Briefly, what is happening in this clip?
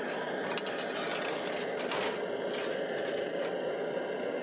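Liquid-fuel camping stove, fed from a pressurised fuel bottle, burning steadily under a pot.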